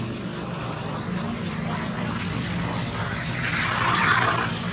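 Steady low hum of an engine running, over a background of outdoor noise, with a brief swell of hissing noise about four seconds in.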